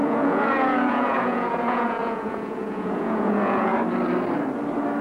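Formula 3 racing cars' engines at high revs, several at once, their pitch rising and falling as the cars go through a bend and past.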